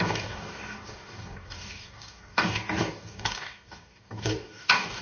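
Wooden spoon stirring raw mutton, onions and whole tomatoes in a stainless steel pot: faint wet stirring with a few sharp knocks and scrapes of the spoon against the pot.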